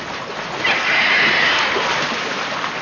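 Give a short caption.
Two dog otters fighting in a river: water splashing and churning in surges that swell and fade.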